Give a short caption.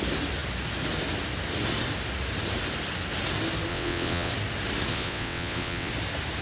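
Paint roller on a long pole rolling white paint up and down a cement-rendered house wall.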